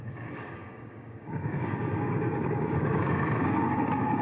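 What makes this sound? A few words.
creature sound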